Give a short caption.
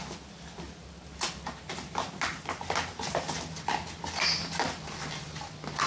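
Spoons stirring and scraping thick slime in plastic tubs: irregular clicks and taps, over a faint steady low hum.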